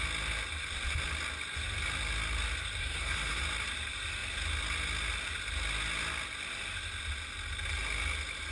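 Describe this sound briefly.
Kid kart's small engine running under load as the kart laps the track, heard from onboard with a heavy low wind rumble on the camera microphone.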